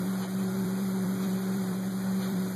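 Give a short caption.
Steady low electrical hum over faint hiss.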